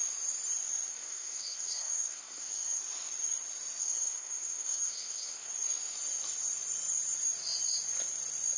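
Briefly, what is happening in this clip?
Crickets and other insects trilling: a steady high-pitched trill.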